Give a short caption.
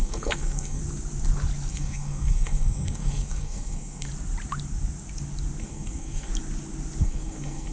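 A redfish (red drum) being released by hand into shallow water beside a kayak: water sloshing.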